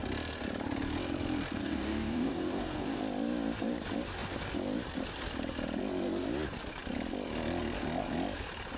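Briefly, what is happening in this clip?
KTM 300 EXC TBI's single-cylinder two-stroke engine revving up and down constantly as the throttle is worked, ridden hard over rough, rocky ground.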